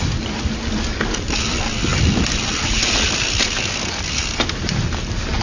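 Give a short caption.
Mountain bike coasting down a dirt trail: the rear hub's freewheel ratcheting, with the tyres rolling over dirt and small rattles and knocks as the bike runs over bumps.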